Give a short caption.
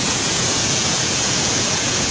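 Waterfall rapids rushing steadily: an even, unbroken hiss of churning white water.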